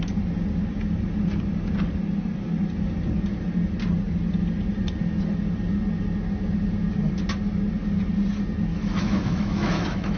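A vehicle engine idling with a steady low hum. From about eight and a half seconds in there is a stretch of scraping and scuffling as a dog moves along the metal truck bed.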